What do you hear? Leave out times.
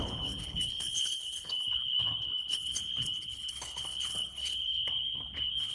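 Wheelock fire alarm horns sounding a loud, steady high-pitched tone, with the system in alarm for a fire alarm inspection. Footsteps and handling knocks sound through it.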